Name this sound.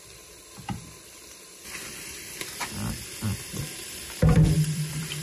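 water tap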